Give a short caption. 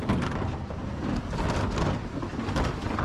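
Refuse truck at work emptying wheelie bins: the engine and hydraulics run under load as the rear bin lift tips green wheelie bins into the hopper, alongside the rumble of bins being wheeled over paving and gravel.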